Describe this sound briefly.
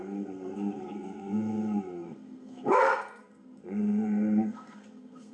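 A dog barking and making odd, long, wavering vocal noises.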